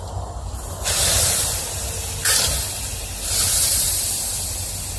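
Water splashed onto a hot wood-burning stove, sizzling into steam: three hissing bursts about a second apart, the second starting sharply and loudest, the last dying away slowly.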